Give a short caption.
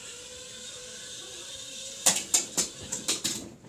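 Small remote-control flying toy's motors and propellers whirring steadily.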